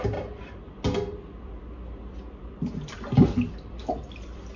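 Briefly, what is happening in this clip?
Clatter of kitchenware.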